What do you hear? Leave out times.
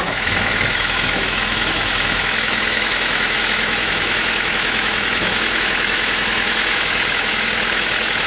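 Band sawmill running and sawing a teak log.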